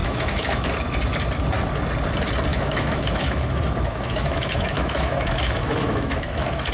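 Motorised LEGO passenger train running over a plastic double slip crossover: a faint, steady motor whir with many small irregular clicks as the wheels cross the rail joints and frogs. It runs smoothly through the crossover.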